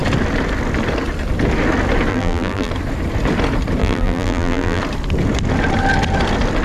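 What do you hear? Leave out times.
Mountain bike rolling fast down a dirt trail: a steady rush of wind on the microphone mixed with tyre and trail noise, without a break.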